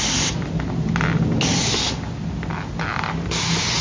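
Spray bottle misting water onto hair: three short, quiet sprays, about one and a half to two seconds apart.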